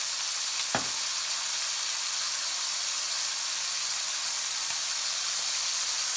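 Pork steaks sizzling steadily in hot oil in an enamelled cast-iron skillet, with a single light knock about half a second in.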